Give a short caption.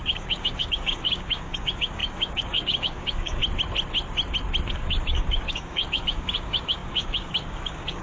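Goldfinch calling.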